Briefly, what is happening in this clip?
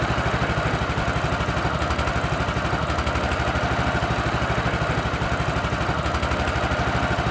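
Engine of a river passenger launch running steadily, heard from inside the cabin, with water noise.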